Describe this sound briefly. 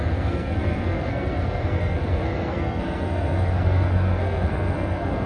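Boeing 767-300ER freighter's twin jet engines at takeoff thrust.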